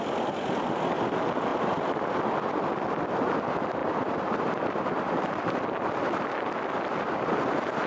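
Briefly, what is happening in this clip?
A car driving.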